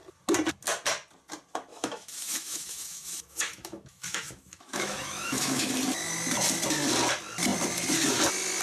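Plastic clicks and knocks as juicer parts are fitted and fruit is chopped, then a Polaris centrifugal juicer's motor starts about halfway through and runs steadily as apple and carrot pieces are pushed down the feed tube, cutting off shortly before the end.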